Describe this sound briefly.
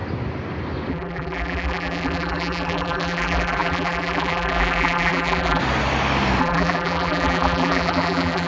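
Road traffic: cars passing close by, with engine hum and tyre noise swelling and fading as each goes past. The sound jumps abruptly a few times.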